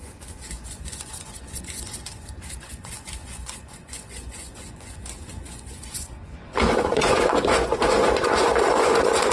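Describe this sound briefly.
Bread cubes being tossed by hand in a metal baking pan, rustling and clattering against the metal.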